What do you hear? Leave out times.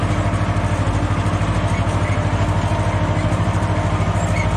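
Farm tractor's diesel engine running steadily as the tractor drives across a tilled field, heard close to the engine.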